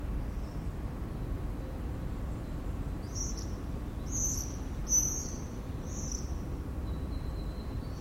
Rue Alcide dOrbigny, La Rochelle, France - P@ysage Sonore - Landscape - La Rochelle COVID 9 am jogging with bell tower
at 1'53 : 9 am jogging with bell tower, and frog and avifauna Jardin des Plantes
4 x DPA 4022 dans 2 x CINELA COSI & rycote ORTF . Mix 2000 AETA . edirol R4pro
27 April, ~09:00